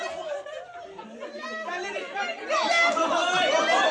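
Several people talking over one another in a room, an indistinct chatter of overlapping voices that grows louder about three seconds in.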